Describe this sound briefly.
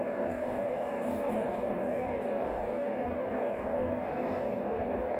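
Small battery motor of a plastic toy train whirring steadily as it runs on its track, a constant hum.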